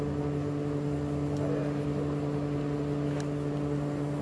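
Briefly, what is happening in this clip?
Steady low electrical hum of a running appliance, one even drone with a couple of higher overtones that doesn't change.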